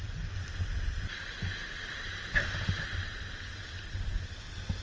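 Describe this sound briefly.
Small waves washing over the sand, with wind rumbling on the microphone.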